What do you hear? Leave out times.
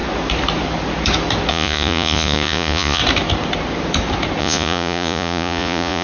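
Typing on a computer keyboard.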